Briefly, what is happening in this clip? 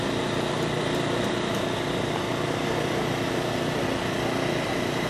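Many racing kart engines running together on the starting grid, a steady drone.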